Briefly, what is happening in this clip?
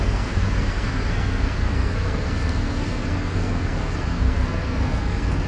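Steady road traffic noise: a low engine rumble with an even hiss above it.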